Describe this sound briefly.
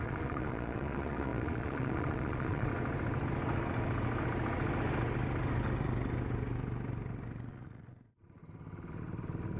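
Royal Enfield single-cylinder motorcycle engine running steadily under way.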